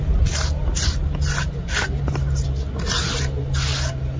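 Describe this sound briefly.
Steel mason's trowel scraping and tapping wet mortar over and over as it is packed onto the top of a concrete pillar around a wooden beam, in short irregular scrapes and clicks, over a steady low hum.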